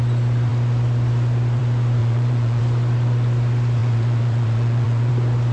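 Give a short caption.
Steady low hum from the hydroelectric dam's powerhouse over the rush of churning tailwater.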